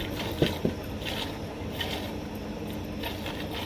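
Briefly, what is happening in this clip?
Hand milking: milk squirting in a steady rhythm of hissing spurts into a half-full steel bucket as the teats are pulled.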